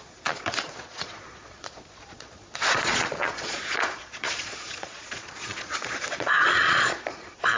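Irregular rustling and handling noises, with brief bits of whispered voice.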